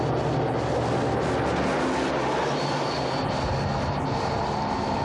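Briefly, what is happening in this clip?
Armoured personnel carrier engine and running gear, heard loud and steady from close by as the vehicle moves.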